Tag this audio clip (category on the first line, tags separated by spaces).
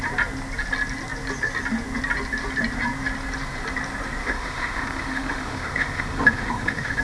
Soundscapes > Nature
artistic-intervention data-to-sound Dendrophone field-recording natural-soundscape nature phenological-recording raspberry-pi sound-installation soundscape weather-data